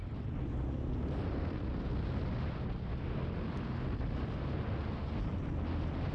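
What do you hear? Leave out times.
Loud, steady wind buffeting the microphone over the running engine of a quad bike being ridden.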